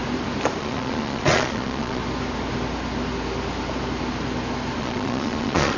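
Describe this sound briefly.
A steady machine hum, like an air conditioner or a fan, with three short knocks.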